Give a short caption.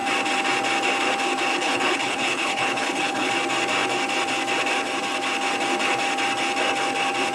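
Metal lathe running steadily under a roughing cut on a cast iron engine column, a constant motor and gear whine over the hiss of the cut.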